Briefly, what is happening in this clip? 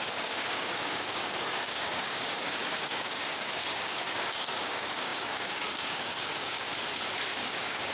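Steady rain falling on a wet paved courtyard: an even hiss with scattered sharper drop ticks.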